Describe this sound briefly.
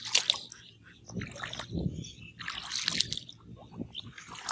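Wading steps through shallow floodwater.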